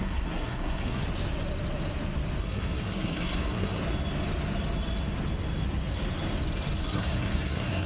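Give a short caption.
Steady road and engine noise of a car driving in city traffic, heard from inside the cabin.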